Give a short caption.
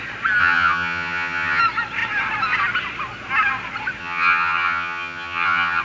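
A large flock of wild geese calling continuously, many honks and yelps overlapping with no pause.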